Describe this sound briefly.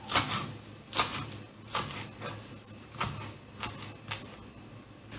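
Kitchen knife chopping fresh parsley on a plastic cutting board.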